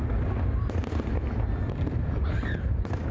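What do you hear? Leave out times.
Aerial fireworks display: rapid, overlapping bangs and crackles of bursting shells over a continuous low rumble.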